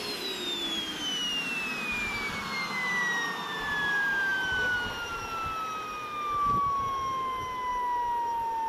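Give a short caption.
Handmade turbojet engine running with a rushing noise and a high whine.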